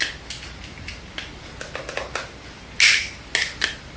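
Plastic clicks from the thumb brake-and-lock buttons of two retractable dog leashes being worked: a few faint ticks, then a sharp click about three seconds in, followed quickly by two smaller ones.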